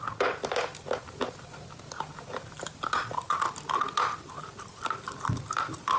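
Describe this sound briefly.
Close-miked chewing of a dry piece of dark Ural black edible clay.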